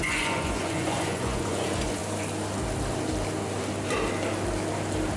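Sliced shallots, chillies and pounded spice paste sizzling in a steel wok while a metal ladle stirs and scrapes them, with a few louder scrapes of the ladle against the wok. This is the spice base being fried until fully cooked and fragrant, with a steady low hum underneath.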